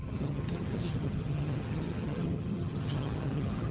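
Steady wind rush on the microphone mixed with the hum of a motorcycle riding along in traffic.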